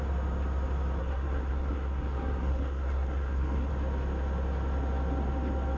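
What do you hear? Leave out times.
Narrow-gauge steam train under way, heard from the locomotive: a steady, loud low rumble of running and rolling noise with faint steady whines above it.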